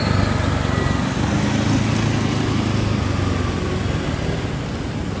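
Steady low hum of a motor vehicle engine running, easing off slightly toward the end.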